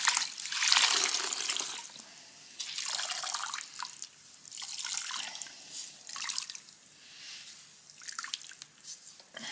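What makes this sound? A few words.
water bucket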